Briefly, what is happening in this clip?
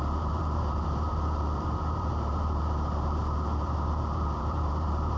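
Cessna 172's piston engine and propeller droning steadily in flight, heard inside the cockpit as a constant low hum.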